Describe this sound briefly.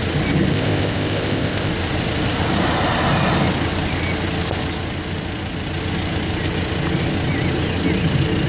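Steady low rumble and hiss of background engine and road noise.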